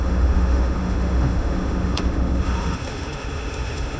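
Lectric XP Trike's electric hub motor whining steadily while riding, over a low rumble of tyres and wind. The whine fades out and the sound drops about three seconds in as the trike slows. There is a single sharp click about two seconds in.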